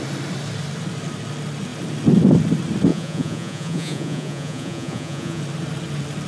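A vehicle engine running steadily at low revs, with a couple of dull thumps about two and a half seconds in.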